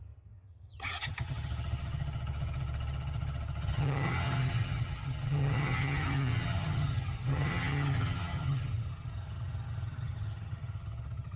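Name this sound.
motorcycle engine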